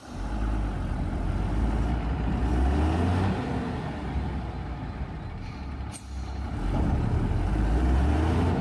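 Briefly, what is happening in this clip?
Tata tipper truck's diesel engine working hard as the truck drives over a rough dirt track, its pitch rising several times as it is revved up. A few short sharp sounds stand out above the engine.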